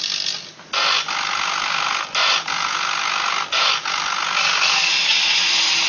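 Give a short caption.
Electric drive motors and gearboxes of a remote-control Merkava model tank whirring with a steady whine.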